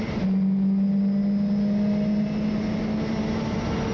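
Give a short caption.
Race car engine heard from on board, running hard on track.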